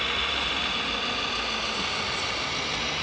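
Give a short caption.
Steady engine-like drone from a radio-controlled MAN heavy-haulage truck model's simulated diesel sound as it drives, mixed into the dense noise of a busy exhibition hall.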